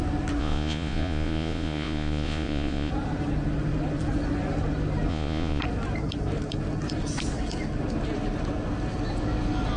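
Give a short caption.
Busy market street ambience: background chatter of many voices over a steady low mechanical hum.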